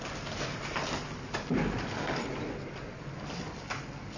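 Clear plastic takeaway containers and lids being handled and fitted together: scattered light clicks and knocks, with one louder knock a little under two seconds in.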